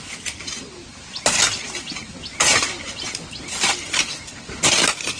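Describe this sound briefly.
Metal shovel scraping and chopping into dry, clumpy earth: irregular scrapes and clinks, some strokes sharper and louder than others.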